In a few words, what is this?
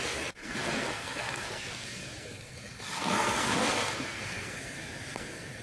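sea waves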